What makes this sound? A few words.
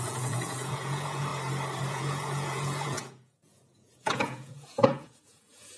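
belt sander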